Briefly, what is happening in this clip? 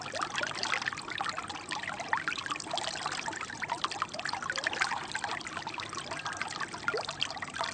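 Shallow brook babbling over stones, a steady trickle full of small, quick gurgles and splashes.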